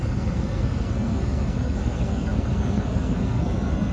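Dodge Ram pickup's engine idling with a steady low rumble, heard from inside the cab, with the air conditioning blowing.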